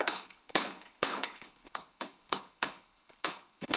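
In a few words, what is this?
hammer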